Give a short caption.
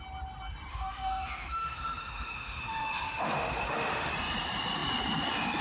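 New York City subway train pulling into the station.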